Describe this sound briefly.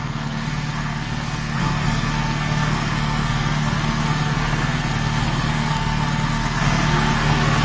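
Toyota Corona ST171's 2.0-litre 16-valve EFI four-cylinder engine (3S-FE) idling steadily, which the owner takes as a sign it still runs and vibrates well.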